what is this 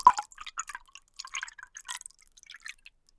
Water gently being poured into a mug
aqua, bottle, filling, fluid, Liquid, pour, pouring, splash, stream, trickle, water